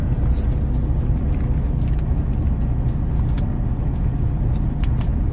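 A steady low rumble underneath, with a few faint, light clicks of glass and metal charm beads on a snake chain bracelet being handled as it is fastened on a wrist.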